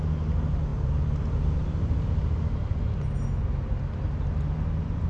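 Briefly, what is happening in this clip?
A vehicle engine idling: a steady low hum with no change in pitch.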